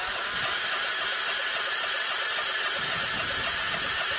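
Starter cranking a Briggs & Stratton V-twin lawn tractor engine over, with one spark plug pulled. It is a steady cranking whir that starts suddenly and does not catch.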